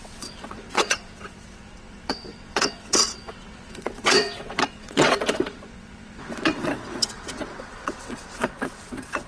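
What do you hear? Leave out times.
Pittsburgh 3-ton low-profile floor jack being pumped by its handle to lift a large boulder: irregular metallic clicks and clinks with some louder knocks.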